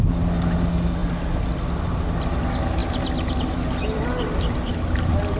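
Outdoor waterside ambience: a steady low rumble of wind and water, with a thump just after the start and a few faint high chirps in the middle.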